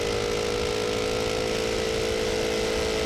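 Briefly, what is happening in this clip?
Sport motorcycle engine running at a steady cruise over a constant rushing noise.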